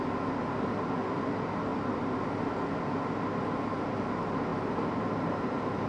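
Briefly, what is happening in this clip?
An R62A New York City subway car running steadily on elevated track, heard from inside at the front window: even wheel-on-rail running noise with faint steady tones in it.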